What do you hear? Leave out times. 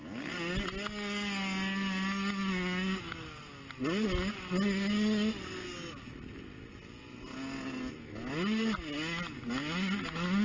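Husqvarna CR 125 two-stroke single-cylinder motocross engine, heard from the rider's chest, revving hard and dropping off again and again, its pitch climbing and falling with throttle and gear changes.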